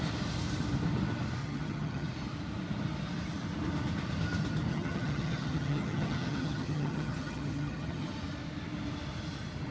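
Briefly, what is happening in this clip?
Florida East Coast Railway intermodal freight cars, double-stacked containers and trailers on well cars, rolling past at speed. A steady rumble and clatter of steel wheels on the rails, swelling and easing slightly as the cars go by.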